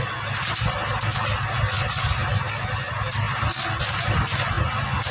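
A QiYi 5x5 speedcube being turned fast in a speedsolve: an irregular run of plastic clicks and clacks as its layers snap round, with a couple of sharper clacks about three and a half and five seconds in.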